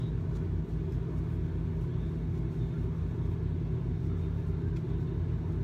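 Steady low background hum of the room, with a few faint soft clicks.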